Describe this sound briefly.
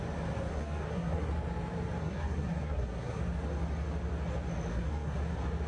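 Komatsu PC5500 mining excavator's diesel engines running steadily under load as it digs and loads a haul truck, a loud, even low hum with mechanical noise over it.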